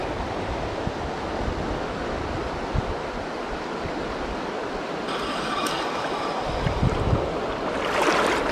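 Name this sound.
river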